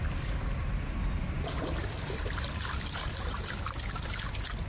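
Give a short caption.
River water splashing and sloshing as a steel bowl of fish roe is dipped and rinsed in the shallows, with water trickling and pouring off as the bowl is lifted.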